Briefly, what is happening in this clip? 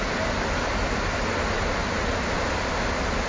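Steady, unbroken rush of a large waterfall, the Akumersu Falls, dropping a heavy volume of water.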